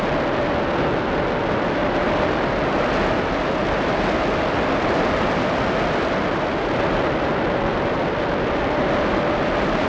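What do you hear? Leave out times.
Airflow rushing over a keychain camera's microphone on a model ASW 15 glider in flight, a steady rush with a faint whistle-like tone that wavers slightly in pitch.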